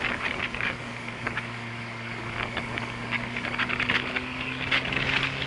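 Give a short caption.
Honda CBF600S inline-four motorcycle engine running at steady cruising revs, with heavy wind rush on the bike-mounted microphone.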